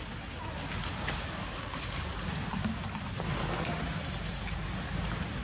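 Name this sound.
cicada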